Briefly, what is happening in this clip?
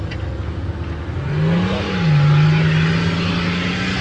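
Off-road competition truck's engine revving as it takes off across dirt.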